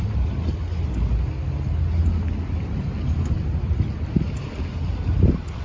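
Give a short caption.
Wind buffeting the microphone while walking outdoors.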